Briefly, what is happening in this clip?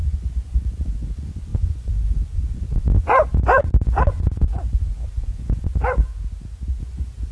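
Border terrier giving friendly barks.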